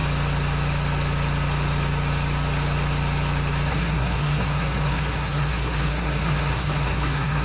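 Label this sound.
mower engine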